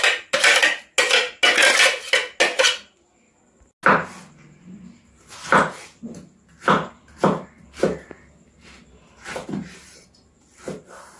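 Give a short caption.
A spoon scraping and knocking against a stainless-steel blender jar in quick loud strokes, emptying out blended pineapple pulp.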